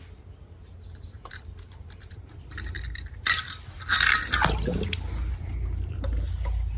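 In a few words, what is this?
handling noise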